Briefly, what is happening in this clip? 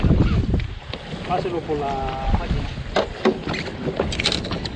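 Wind buffeting the microphone over choppy water lapping against a small boat, with scattered light knocks and clicks.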